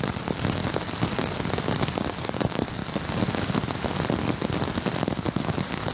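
Steady rain falling on a tarp overhead, a dense run of close drop strikes throughout.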